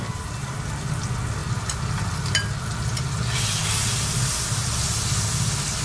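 Butter melting and sizzling in a hot frying pan, with a couple of light clicks; the sizzle grows louder about three and a half seconds in as the butter foams.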